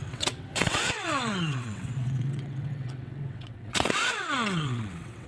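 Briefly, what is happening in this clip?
A handheld power wrench with an 8 mm socket spinning out the bolts of a Honda Beat scooter's CVT cover. There are about ten short bursts, each starting sharply and winding down in a falling whine.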